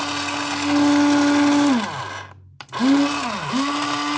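X-ACTO Mighty Mite electric pencil sharpener's motor whirring steadily as a pencil is fed in. It gets louder about a second in as the pencil is pressed against the cutter, then winds down with a falling pitch. It starts up again twice, briefly, each time sliding down in pitch as it stops.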